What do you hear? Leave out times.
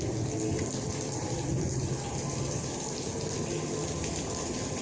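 Steady rain falling on river water, a constant hiss of many small drops.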